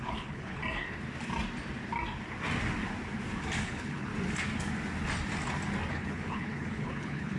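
Group-housed pregnant sows grunting with short grunts over a steady low rumble, with several sharp knocks in the middle.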